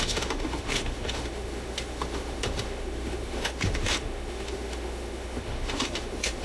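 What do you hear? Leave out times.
Irregular light metal clicks and ticks as the linkage of a record changer mechanism is handled: its retaining clip is worked off and the sticking On/Off/Reject control is moved against the mounting plate.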